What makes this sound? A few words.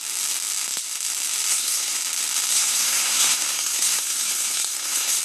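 angle grinder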